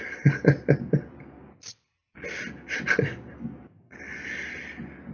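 Indistinct voices and vocal noises from people at a table, too unclear for any words to be made out, with a noisy, unpitched sound lasting over a second about four seconds in.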